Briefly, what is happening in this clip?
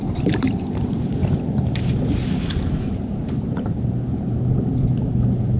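Ambient sound aboard a small fishing boat on open water.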